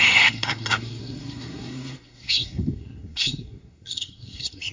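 Javan myna calling: a loud, harsh rasping call in the first second, then a run of short chattering and clicking notes. A steady low hum under the first two seconds stops abruptly, and there is a low thump about three seconds in.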